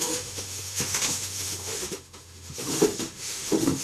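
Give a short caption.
Plastic wrapping rustling and crinkling around a tankless water heater as it is handled and boxed, with several sharp knocks of the unit being set down.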